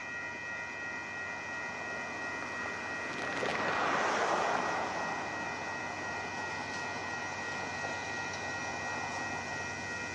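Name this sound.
crossing bell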